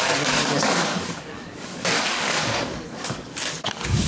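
Packing tape being pulled off its roll and pressed onto a cardboard box to seal it, two long pulls with a short pause between. A sharp knock near the end.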